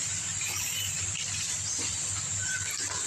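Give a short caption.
Cat lapping water from a plastic basin, faint small clicks.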